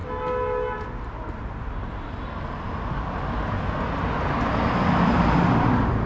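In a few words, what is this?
car horn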